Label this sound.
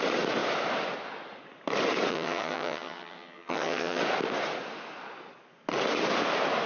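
firework cake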